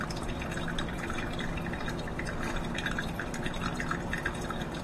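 Thin stream of hot water from a stainless steel kettle pouring onto wet coffee grounds in a paper filter cone: a soft, steady patter of small splashes and drips, over a faint steady hum. This is the main pour of a pour-over brew, after the bloom.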